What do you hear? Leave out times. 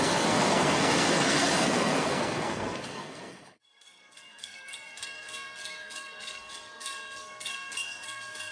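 Freight train cars rolling past close by, wheels clacking and rumbling over the rail joints in a loud, steady run.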